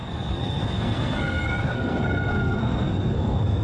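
METRORail light rail train passing close by, a steady rumble that grows louder as it goes by, with thin higher tones above it in the middle.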